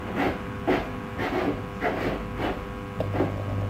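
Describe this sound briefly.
Neff dishwasher's internal water system running, faint.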